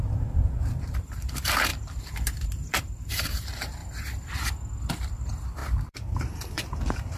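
Husks being torn off fresh ears of corn by hand: irregular tearing and rustling of green leaves, with a few sharp snaps.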